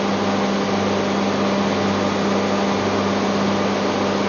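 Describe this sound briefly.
Loud, steady drone of running machinery, with a constant low hum under an even rush of noise.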